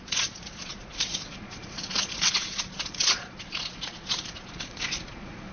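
Dry, papery skin of a yellow onion crackling and crinkling as it is peeled off by hand, in a string of short, irregular crackles that stop about a second before the end.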